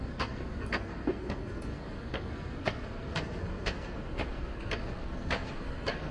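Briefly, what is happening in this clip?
Urban construction-site ambience: a steady low rumble of distant traffic and machinery.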